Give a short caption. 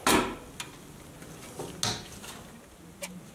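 Pressed-steel parts of a 1963 Tonka tow truck clinking and knocking together as the tow boom is fitted onto the body: irregular sharp metal taps, some leaving a brief ring.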